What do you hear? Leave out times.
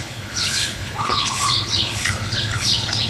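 Small birds chirping over and over.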